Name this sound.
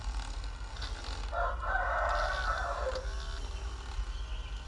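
rooster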